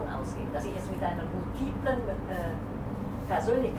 zurich, inside train, weird speech
woman holding a strange speech to nobody in particular. inside train restaurant, train zurich - zurich airport. recorded june 15, 2008. - project: "hasenbrot - a private sound diary"